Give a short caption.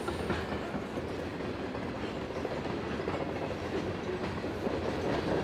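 Reading & Northern coal hopper cars rolling past at close range: a steady rumble of wheels on rail, with occasional sharp clicks from the wheels over the rail joints.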